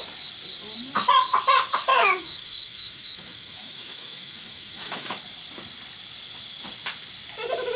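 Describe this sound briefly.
Chickens clucking and calling over a steady, high-pitched insect drone.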